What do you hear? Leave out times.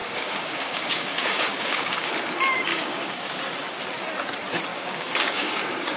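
Forest ambience: a steady high insect drone, with light rustling and small clicks in dry leaf litter as young macaques shift about.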